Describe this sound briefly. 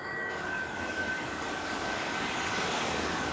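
Two-tone emergency vehicle sirens alternating steadily between a high and a low note: a fire engine's first.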